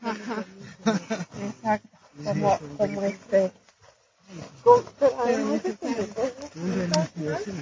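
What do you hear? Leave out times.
Indistinct voices of several people talking in the open.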